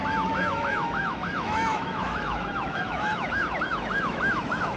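Several fire engine sirens in a fast yelp, overlapping, each rising and falling about four times a second, with a slower wailing siren tone beneath them during the first two seconds.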